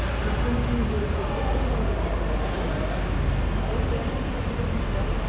berlin, bürknerstraße: in front of radio aporee - saturday night steet sounds
sitting in front of my door, on the sidewalk, listening to the saturay night sounds of the street, a warm spring night.
(tech: SD702 Audio Technica BP4025)